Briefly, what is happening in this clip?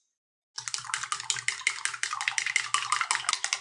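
Eggs being beaten in a bowl for the rolled omelette.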